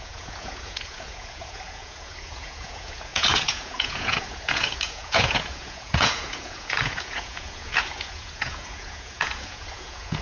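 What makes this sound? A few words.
knocks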